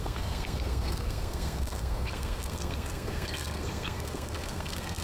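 A wooden spoon clicking and scraping lightly in a collapsible silicone cup of tofu scramble, scattered small clicks over a steady low rumble.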